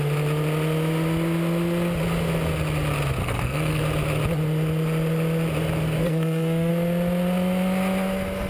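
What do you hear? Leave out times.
Motorcycle engine heard from on board while riding.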